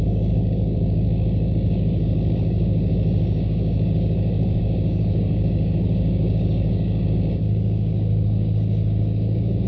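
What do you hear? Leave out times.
LBZ Duramax 6.6-litre V8 turbo-diesel running at a steady high idle just after a cold start in sub-zero cold, heard at the exhaust, with a faint turbocharger whistle above the engine note.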